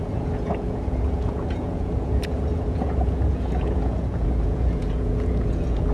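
Steady low engine rumble with an even hum, with a few light clicks over it.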